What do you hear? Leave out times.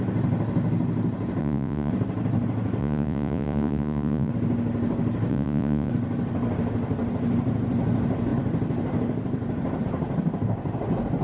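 Running noise of an Intercity passenger coach (Bm235) travelling at speed, heard at the rear end of the train: a steady rumble and rush of wheels on rail with a steady low hum.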